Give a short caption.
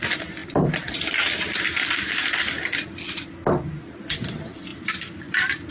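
A sheet of paper crinkling and rustling in quick bursts as it is handled over the wet spray-painted board, with a few longer hisses later and several sharp knocks.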